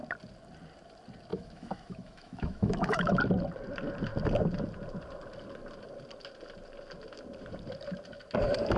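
Sea water splashing, sloshing and bubbling against an underwater camera at the surface as a spearfisher handles a speared fish, in loud bouts about two and a half seconds in and again near the end, over a steady faint hum.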